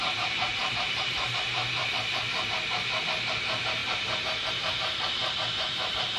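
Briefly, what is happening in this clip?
Simulated steam chuffing from an H0-scale model of a DB Class 18.6 steam locomotive as it runs: a fast, even chuff over a steady hiss.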